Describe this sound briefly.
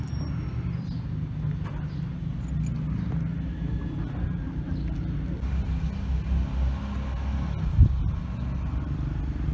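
Steady low rumble of outdoor road ambience.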